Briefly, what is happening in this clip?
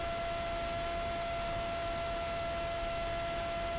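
Emax RS2205 brushless motor and propeller on a Z-84 flying wing, heard as a steady whine over air rush in flight.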